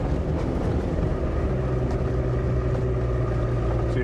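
A vehicle's engine running steadily while driving, with tyre and road noise, heard from inside the cab as one even hum.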